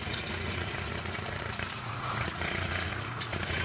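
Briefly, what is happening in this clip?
Grass cutter driven by an old washing machine motor, spinning a nylon trimmer line: a low steady motor hum under a dense crackling hiss as the line cuts through grass.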